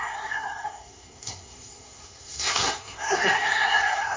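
A rooster crowing twice, faint and some way off, each crow a held call that falls away at its end. A short noisy rustle comes between the crows.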